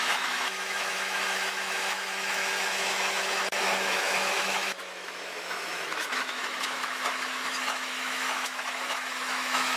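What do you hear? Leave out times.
Museum railway's diesel locomotive running and hauling the train, its steady engine note stepping up and down in pitch several times over a continuous noise of the wheels on the rails.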